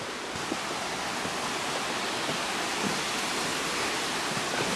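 Steady rushing of a waterfall, growing slightly louder about half a second in, with soft footsteps on steps scattered through it.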